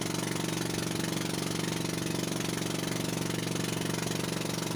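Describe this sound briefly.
Outrigger fishing boat's engine running steadily while the boat is underway, at an even, unchanging speed.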